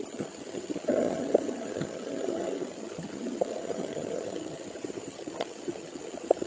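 Muffled underwater sound from a submerged camera: a low, rumbling haze with scattered faint clicks, swelling for a couple of seconds a little after the start.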